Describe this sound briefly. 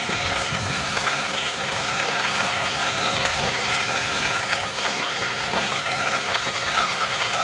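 Soya chunks deep-frying in hot oil in a kadai, a steady crackling sizzle.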